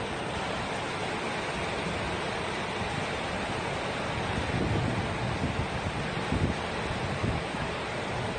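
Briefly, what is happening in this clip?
Heavy tropical downpour: a steady, loud hiss of rain falling hard on roofs and a flooded street.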